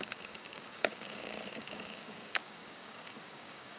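Small screws being undone with a hand screwdriver from the oil accumulator housing of a DSG DQ200 mechatronic unit: light metallic clicks and scraping, with a sharper click about two and a half seconds in.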